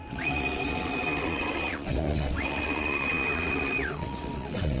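Onefinity CNC machine's stepper motors whining as the gantry moves through a ghost test with the router switched off. Two moves, each a high whine that ramps up, holds steady for about a second and a half and falls away, then a shorter, lower whine near the end.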